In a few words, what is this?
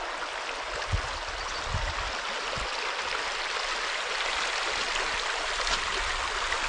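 stream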